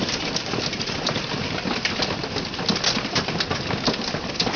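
Heavy hailstorm: hailstones pelting down on grass and nearby hard surfaces, a dense steady patter broken by many sharp individual hits.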